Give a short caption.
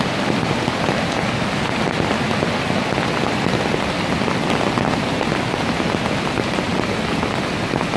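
Steady rain falling, an even hiss with scattered sharp drip hits close by.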